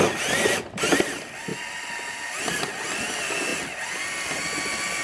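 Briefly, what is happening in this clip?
Cordless drill turning the stirrer of a paint can's mixing lid to mix primer. A few clicks and short bursts come first.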